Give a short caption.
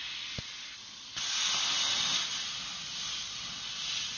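CNC plasma cutter torch cutting metal plate: the plasma arc gives a loud, high-pitched hiss. The hiss cuts in and out abruptly several times as the torch finishes one cut and starts the next, with a quieter hiss in between.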